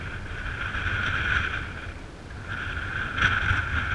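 Mountain bike rolling over stony ground. Its hissing, buzzing running noise rises and falls and dips about two seconds in, over wind rumbling on the microphone.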